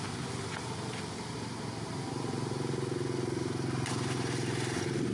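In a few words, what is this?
engine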